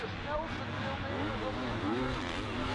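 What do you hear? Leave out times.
Several MX2 motocross bikes racing, their engines revving up and down, the pitch rising and falling as they accelerate and shift through the turns.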